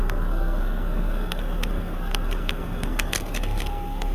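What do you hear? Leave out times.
Irisbus Citelis 18 articulated city bus idling while stopped.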